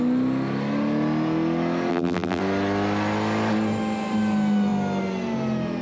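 Supercharged C8 Corvette Stingray's LT2 V8 (ProCharger P1X centrifugal supercharger) making a full-throttle pull on a chassis dyno. The revs climb until about four seconds in, then the throttle is lifted and the revs wind down, with a faint high whine rising and falling with the engine.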